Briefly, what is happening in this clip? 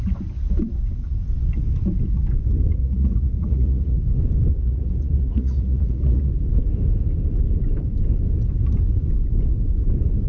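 Wind rumbling on the microphone over choppy water lapping and slapping against an aluminum boat's hull.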